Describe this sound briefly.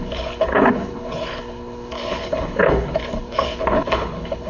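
A hand ratchet on a long socket extension clicking as it turns a fitting on a power steering line, with a few louder scrapes and knocks of the tool against metal. A faint steady hum runs underneath.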